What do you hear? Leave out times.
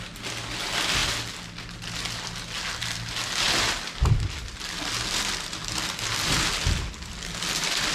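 Clear plastic bag crinkling and rustling in irregular swells as it is pulled off a model wheel loader.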